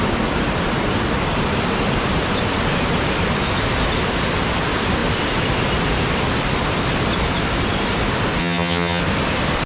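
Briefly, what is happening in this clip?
Steady rush of whitewater tumbling over rocks in a mountain stream.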